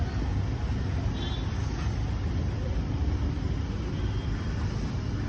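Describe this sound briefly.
Steady low rumble of roadside street noise and traffic.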